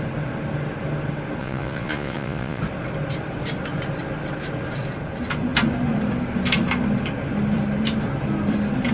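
A steady mechanical hum from something running in the shop. Over it come scattered light metallic clicks and taps as head bolts are fitted and run down into a small Briggs & Stratton engine's cylinder head.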